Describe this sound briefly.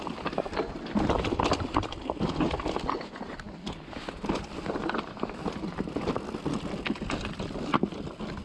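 Mountain bike clattering down a rough stone trail: tyres on rock, with the chain and frame rattling and many irregular knocks.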